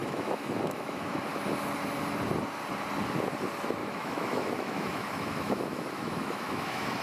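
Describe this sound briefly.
Heavy diesel earthmoving machines, an excavator and dump trucks, running at work, with scattered knocks and clanks of soil and rock.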